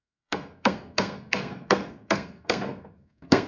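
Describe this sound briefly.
Wooden panel of an old chest being knocked home into its frame: a short scrape of wood on wood.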